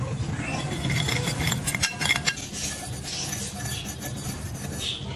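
Terracotta bowls and cups clinking and scraping as they are handled, with a quick run of sharp clinks about two seconds in.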